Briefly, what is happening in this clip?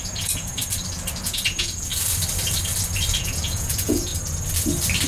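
Water splashing and trickling, with many small clicks and spatters, as at a sink or washing basin.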